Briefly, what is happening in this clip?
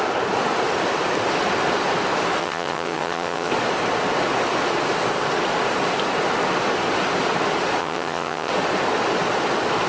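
Shallow river rushing over a rocky bed and small rapids, a steady, even rush of water that holds the same level throughout.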